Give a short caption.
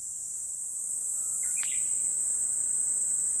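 Steady, high-pitched buzzing of insects in the surrounding vegetation, with a few brief high chirps now and then.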